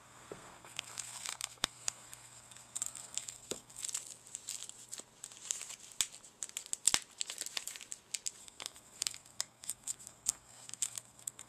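Gift wrapping paper crinkling and tearing in quick, irregular crackles as a cat rips open a wrapped present, beginning about half a second in.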